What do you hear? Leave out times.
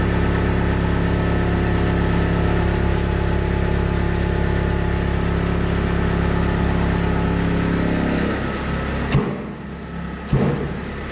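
Kubota DC70 combine harvester's diesel engine running steadily.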